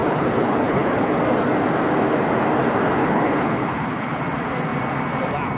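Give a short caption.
Steady machinery noise of an airfield flight line, changing in level at a couple of cuts.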